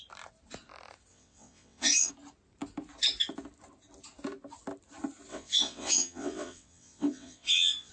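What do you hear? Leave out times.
Green-cheeked conure giving about six short, harsh squawks, with quieter rapid ticking and tapping between them.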